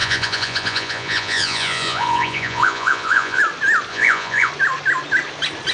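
Songbird singing: a rapid run of repeated notes, then a falling slide, then a string of short rising whistles at about four a second. It sings over a steady background of running water.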